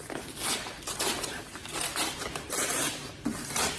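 A parcel's paper and cardboard packaging being opened by hand: an irregular run of short crinkling, rustling and tearing noises.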